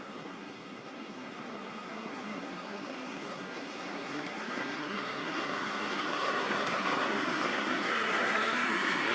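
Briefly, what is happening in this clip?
Road traffic running in the background.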